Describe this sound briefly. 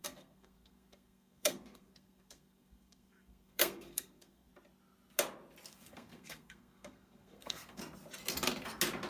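Scattered clicks, knocks and short clattering rattles of hands working at a clothes dryer's timer/selector switch in its control console, pulling the wire connectors off the old switch. A faint steady hum runs underneath.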